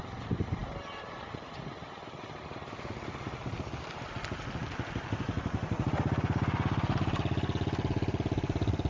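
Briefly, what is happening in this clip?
A small engine passing by.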